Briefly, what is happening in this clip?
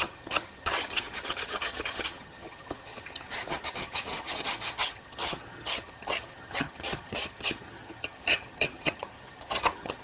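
Foam sanding block rubbed back and forth by hand along the edges of a thin wooden kit part: runs of quick, short, scratchy strokes with a few brief pauses between runs. It is smoothing away the fuzzy edges left by machining.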